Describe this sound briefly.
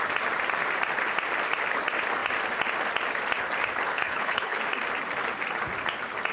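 A large theatre audience applauding, hundreds of hands clapping together.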